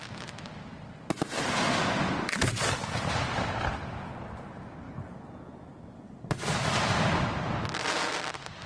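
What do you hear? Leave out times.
Aerial firework shells bursting overhead.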